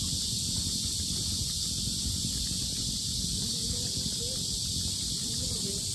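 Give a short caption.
A chorus of cicadas singing very loudly in a steady, unbroken high-pitched drone, with a low rumble underneath.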